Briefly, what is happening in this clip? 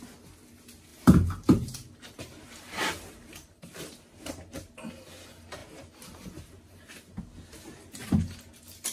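Scattered knocks and clunks as the steel face plate and pipe extraction cage of a pipe bursting machine, and the broken clay pipe inside the cage, are handled.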